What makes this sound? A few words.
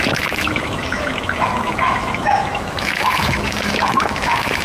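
bird splashing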